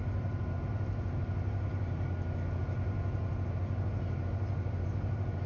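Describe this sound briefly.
Interior drivetrain noise of a 2010 New Flyer DE60LF diesel-electric hybrid articulated bus with a Cummins ISL diesel engine, heard from inside the cabin while under way.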